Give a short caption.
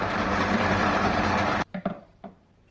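Countertop blender running at full power, blending a smoothie with ice cubes: a loud, steady whirring with a low motor hum.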